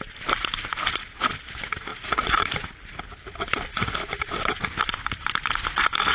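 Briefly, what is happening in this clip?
Mountain bike riding fast down a rocky trail: continuous irregular clattering and rattling as the wheels and frame jolt over loose stones.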